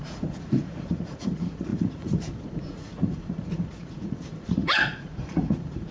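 Maltese and shih-tzu puppies play-fighting with an American Bully: a string of short low growls and grunts, with one loud, sharp yelp rising in pitch about four and a half seconds in.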